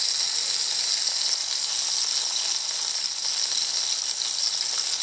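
Floured mackerel fillets frying in oil in a pan, a steady sizzle.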